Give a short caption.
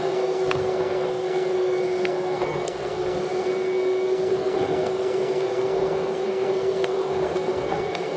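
Kitfort stick vacuum cleaner running steadily: a constant motor hum on one held pitch under a rush of air.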